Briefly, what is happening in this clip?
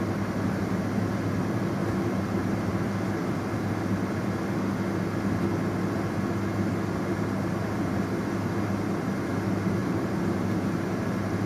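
Cabin noise of a Boeing 777-300ER with its GE90-115B turbofan at idle: a steady hum with a few low droning tones, heard through the cabin wall by the wing.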